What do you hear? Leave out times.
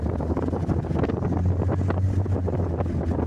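Motorboat engine running steadily under way, a constant low hum, with wind buffeting the microphone and water rushing past the hull.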